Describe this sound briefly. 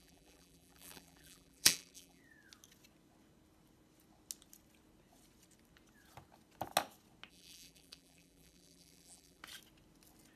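Hands squeezing and pulling sticky glitter slime.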